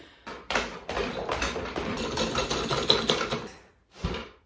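Rapid clicking and clattering as an office chair's metal star base and fittings are handled, lasting about three seconds, then a single dull knock near the end.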